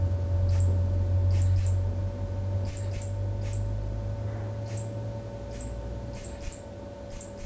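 Handmade wooden mouth-blown fox call giving short, very high-pitched squeaks, mostly in quick pairs, about a dozen in all: the mouse squeak a hunter's lure uses to draw in foxes.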